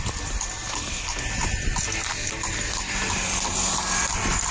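Steady, rhythmic clopping knocks, about three a second, over continuous background noise.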